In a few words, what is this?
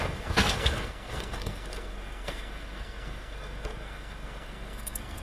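snowblower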